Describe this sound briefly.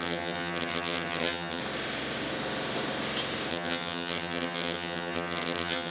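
John Deere 2038R compact tractor's three-cylinder diesel engine running steadily, throttled up above idle. A few light clicks and clanks come through it.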